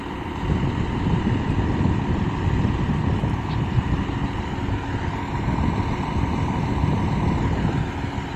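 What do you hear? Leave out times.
Truck-mounted crane's diesel engine running steadily while it lowers a suspended load, with a steady hum over an uneven low rumble.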